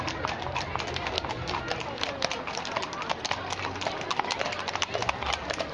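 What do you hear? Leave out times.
Horses' hooves clip-clopping at a walk on a paved street as a file of riders passes, over steady chatter from a crowd of onlookers.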